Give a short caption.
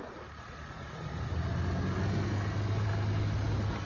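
Chinese 150cc motor scooter engine running during a ride, with wind rushing over the microphone.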